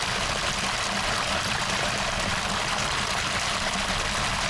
Farmland irrigation waterway, The sound of water, Bird calls, traffic sound
Sony PCM D50
New Taipei City, Linkou District, 106縣道22號, 4 July 2012